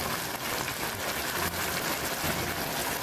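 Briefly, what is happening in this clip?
Hot butter caramel sizzling and crackling hard in a nonstick pan as cream is poured in and whisked through it.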